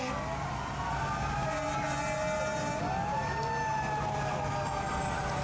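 Several fire-truck and emergency-vehicle sirens wailing at once, their pitches rising and falling out of step with one another, over a steady low hum.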